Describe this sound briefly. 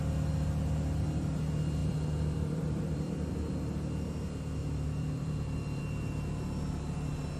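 A 2020 Moomba wakeboat's 6.2-litre Raptor 400 inboard V8 running underway, heard from the helm.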